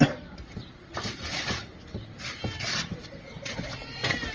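A short animal call about four seconds in, among scattered light knocks and clicks.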